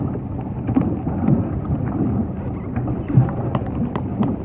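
Water splashing and lapping around a plastic pedal boat moving across a lake, with small splashes coming thick and irregular, over wind rumbling on the microphone.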